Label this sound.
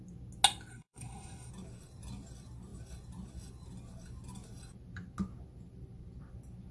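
spoon clinking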